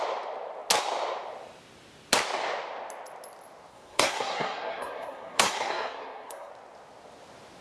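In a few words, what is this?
pistol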